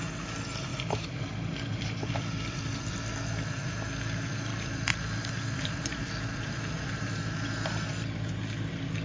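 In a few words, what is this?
boat motor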